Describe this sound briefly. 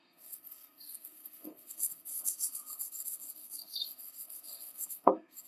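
Sandpaper rubbed back and forth by hand on a wooden tool handle in quick, scratchy strokes.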